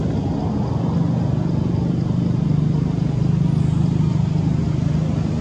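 A steady, low engine drone from an unseen motor, growing a little louder about halfway through and then easing back.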